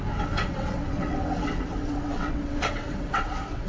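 A wooden spatula knocking sharply against a frying pan a few times while food is stirred, over a steady mechanical kitchen hum.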